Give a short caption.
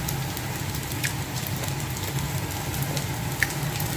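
Steady low hum under a faint crackling hiss, with a few light clicks.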